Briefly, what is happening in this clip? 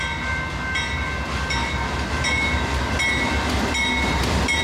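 A BNSF freight train led by a GE Dash 9-44CW diesel locomotive approaches and passes close by.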